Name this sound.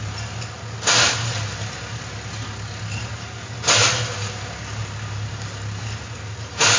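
bang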